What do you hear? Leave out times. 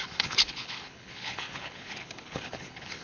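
A towel rubbing and scrubbing against a woven fabric car seat.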